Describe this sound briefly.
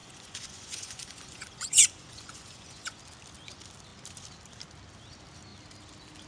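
A troop of macaques feeding together: scattered short, high-pitched squeaks and chirps over a steady outdoor background.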